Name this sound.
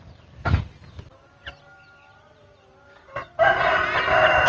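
rooster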